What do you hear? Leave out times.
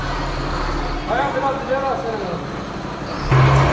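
Sewer vacuum tanker truck running at the kerb, pumping floodwater out of a flooded basement through its suction hose.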